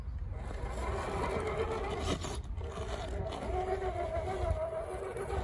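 Vanquish Ultra RC rock crawler's electric motor and geared drivetrain whining steadily as it crawls slowly up a rock step.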